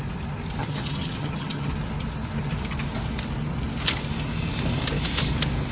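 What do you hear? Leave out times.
Lada Niva's four-cylinder engine running at low speed, heard from inside the cabin, over many short knocks and crackles from the body, suspension and tyres on a rough, leaf-strewn dirt track.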